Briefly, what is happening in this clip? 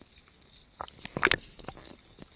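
Underwater noise heard through an action camera's waterproof housing: irregular sharp clicks and knocks with surges of muffled water rushing as the diver moves.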